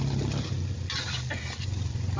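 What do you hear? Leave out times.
Rice frying in a pan on a camping gas stove, sizzling as a metal spatula stirs and scrapes it, with a few sharp clinks of the spatula against the pan. A steady low hum runs underneath.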